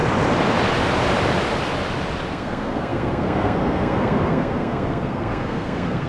A little bit further away from the Ocean.
Northern Ireland, United Kingdom